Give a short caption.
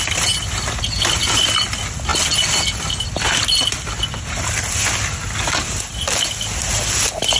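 Grass and dry stalks rustling and crackling in irregular bursts as someone moves and steps through the vegetation, with a faint high chirping repeating in the background.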